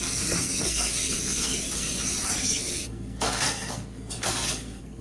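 A steady hiss, then a few sharp clinks of metal cookware and dishes being handled. The hiss cuts off about three seconds in, just before the clinks.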